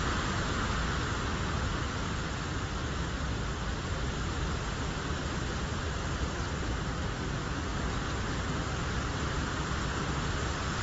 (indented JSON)
{
  "title": "Tempelhofer Feld, Berlin, Deutschland - summer evening wind",
  "date": "2014-07-11 19:10:00",
  "description": "nice and sometimes strong summer evening breeze\n(Sony PCM D50, DPA4060)",
  "latitude": "52.48",
  "longitude": "13.40",
  "altitude": "42",
  "timezone": "Europe/Berlin"
}